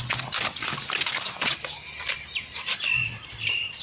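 Birds calling: scattered sharp chirps and clicks, then from about three seconds in a short high whistled note repeated three times, over a faint low hum.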